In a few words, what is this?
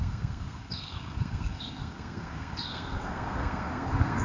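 bird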